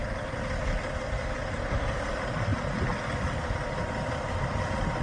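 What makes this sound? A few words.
truck engine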